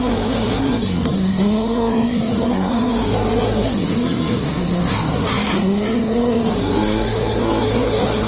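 ATV engine running under changing throttle, its pitch dropping and climbing back about four times as the throttle is let off and opened again.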